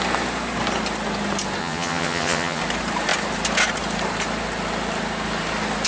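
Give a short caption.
4x4 truck engine running steadily at low speed, heard from inside the cab, with short knocks and rattles as it crawls over a rocky trail.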